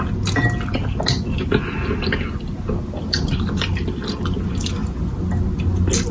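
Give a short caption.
Close-up wet chewing and mouth smacks of a person eating a sauce-soaked boiled egg, with scattered short sharp clicks.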